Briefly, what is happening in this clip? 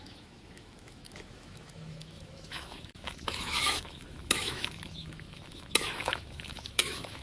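Wire-mesh strainer knocking and scraping against a metal wok while boiled pork liver slices are scooped out of the broth.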